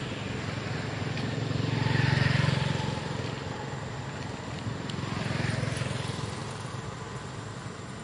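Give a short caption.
Motor vehicles passing on a nearby road.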